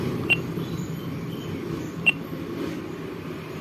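Handheld EDC card terminal beeping as its keypad keys are pressed: two short, high key-press beeps a little under two seconds apart.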